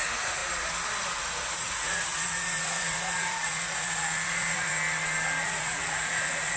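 Steady, even background hiss with a faint low hum underneath, without distinct knocks or voices.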